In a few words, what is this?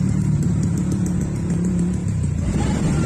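motorbike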